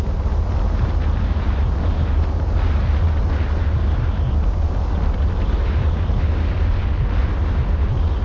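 Wind buffeting the microphone of a camera mounted on the roof of a moving car: a loud, steady low rumble with a rushing hiss over it.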